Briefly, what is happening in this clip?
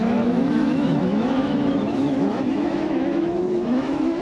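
Engines of racing buggies revving up and down through the turns, with several engines overlapping. The pitch rises and falls over and over.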